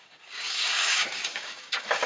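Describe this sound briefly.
Chris Reeve Sebenza 21 knife blade slicing through a sheet of paper.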